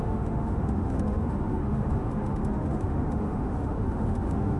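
Steady low rumble of road and engine noise inside the cabin of a moving BMW 750i.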